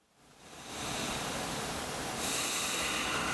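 Slow breathing close to the microphone after a brief dropout to silence at the start. The breath grows louder and airier about two seconds in.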